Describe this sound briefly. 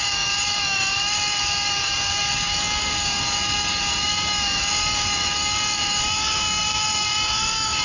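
A fishing drone's propellers whining steadily as it carries a sinker and live bait out beyond the surf. The pitch creeps slowly higher.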